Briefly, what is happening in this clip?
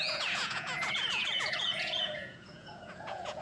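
Caged laughingthrushes (khướu) singing and calling over one another in a dense run of whistles and chattering notes.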